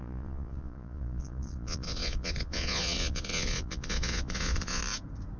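Clear plastic protective film being lifted with a plastic pick and peeled off the M badge on a leather seat headrest. It makes a scratchy, crackly peel that starts about one and a half seconds in and lasts about three seconds.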